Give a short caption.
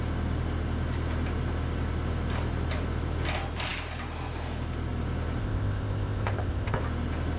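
A steady machine hum, like an engine or motor running, with scattered sharp knocks of metal as a steel brush guard frame is fitted to the back of a skid steer.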